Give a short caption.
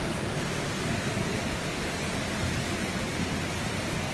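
Floodwater rushing in a torrent down a street.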